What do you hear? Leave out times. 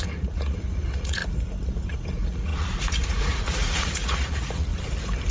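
Close-up mouth sounds of a person chewing juicy rotisserie chicken, with sharp wet smacking clicks.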